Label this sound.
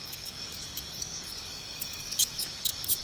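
cricket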